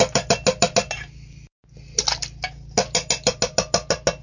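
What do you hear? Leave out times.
A metal can of diced tomatoes being knocked and scraped empty over a stoneware slow-cooker crock.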